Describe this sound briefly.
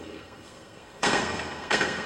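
Hand-struck hula percussion.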